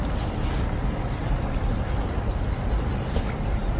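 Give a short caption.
Steady low outdoor rumble of wind and river.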